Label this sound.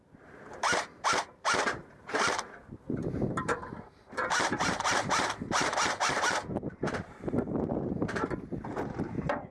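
airsoft gun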